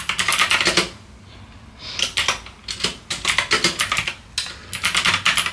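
Typing on a computer keyboard: a quick run of keystrokes for about a second, a pause of about a second, then steady keystrokes again to the end.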